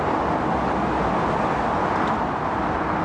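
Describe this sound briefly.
Steady hum and rush of an Alstom NS-16 metro train standing at the platform, its air-conditioning running, over steady traffic noise.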